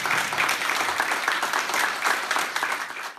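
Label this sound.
applause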